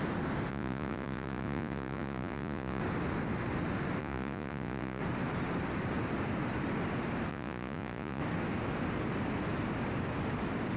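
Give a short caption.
Ocean surf breaking on the beach, a steady wash of noise with no let-up.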